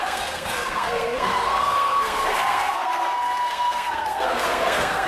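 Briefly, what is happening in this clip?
Live game sound from a basketball game on a hardwood gym floor: the ball bouncing, sneakers squeaking in short sliding chirps, and a steady murmur of crowd and player voices.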